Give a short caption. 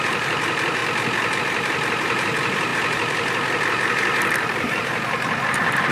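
Ford 7.3 L IDI V8 diesel idling steadily with a dense, rapid knocking clatter, its tone shifting a few times. The owner is not sure whether the engine has a slight miss or runs normally.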